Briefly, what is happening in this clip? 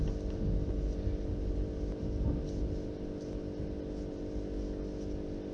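Steady low hum of room tone, with a few faint soft ticks from hands working the dough.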